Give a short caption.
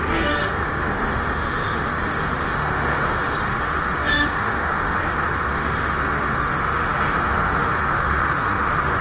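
Steady rush of wind and road noise from a motorbike riding through city traffic.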